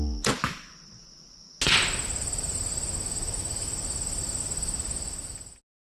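A compound bow shot about two seconds in: one sharp crack as the string is released. Insects then drone in steady high tones until the sound cuts out near the end.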